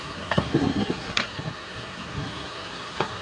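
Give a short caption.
Scattered metal clinks and taps of wrenches on the threaded shaft and nut of a homemade sanding drum as the nut is tightened.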